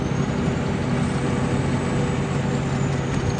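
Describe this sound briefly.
Inside a Nissan Diesel Space Arrow RA coach cruising on an expressway: its inline-six turbo diesel and torque-converter automatic run with a steady low hum and road noise.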